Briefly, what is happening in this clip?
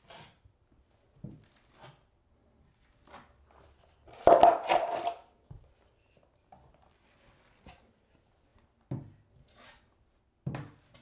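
Steel drywall taping knife scraping and spreading quick-set joint compound in a first coat over FibaFuse-taped seams. It comes as a string of short, irregular strokes.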